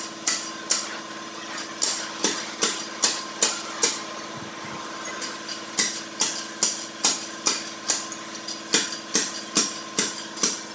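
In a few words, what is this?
hammering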